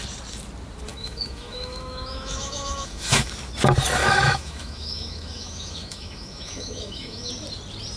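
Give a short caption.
Knife cutting through charred, fire-baked potatoes and knocking on a wooden board.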